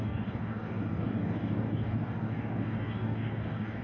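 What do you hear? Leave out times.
Steady wind noise on the microphone with a low hum.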